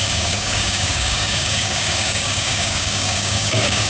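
Steady low hum and faint hiss of a lit gas stove burner under an iron wok, with a light knock near the end.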